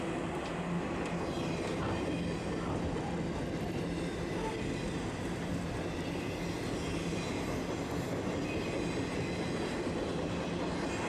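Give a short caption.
Freight train of autorack cars rolling steadily past at close range, its wheels running over the rails, with a steady low hum underneath.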